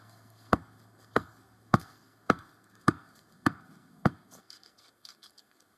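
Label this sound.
knife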